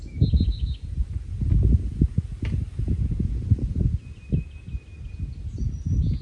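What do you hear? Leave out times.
Wind buffeting the microphone in uneven gusts, with birds chirping and giving short trills in the trees several times.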